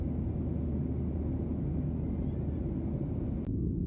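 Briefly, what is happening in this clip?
Steady rumble of a jet airliner's engines and airflow heard inside the cabin in flight.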